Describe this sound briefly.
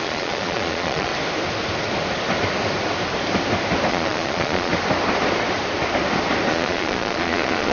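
Steady rushing noise of the river flowing through the canyon.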